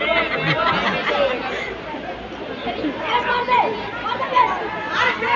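Many people talking at once: indistinct chatter of several voices.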